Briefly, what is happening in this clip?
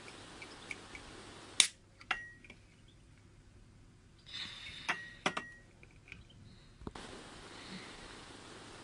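A Pepsi can opened by its ring-pull.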